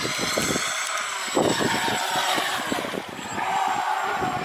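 Small RC speedboat's motor whining at speed as the boat skims and turns across the water, its pitch rising and falling.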